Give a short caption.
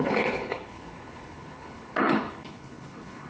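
Cast-iron frying pan and iron cookware knocking and clattering on a wooden work table: about nine separate knocks and short scrapes, irregularly spaced.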